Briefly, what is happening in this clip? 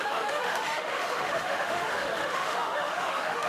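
Studio audience laughing loudly and steadily.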